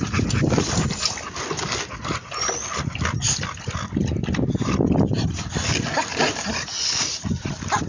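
American bully dogs at a chain-link kennel fence, vocalizing and moving close to the microphone, over an uneven low rumble.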